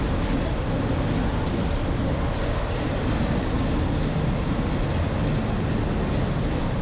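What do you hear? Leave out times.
Norfolk Southern autorack freight train rolling past, a steady noise of steel wheels on rail.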